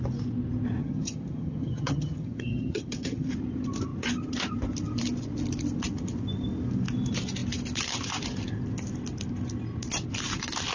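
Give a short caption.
Clear plastic wrapping being peeled and torn off a hard plastic egg-shaped clay container.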